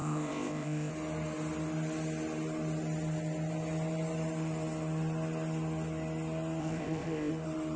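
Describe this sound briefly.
Outboard motor of an open fishing boat running steadily at cruising speed.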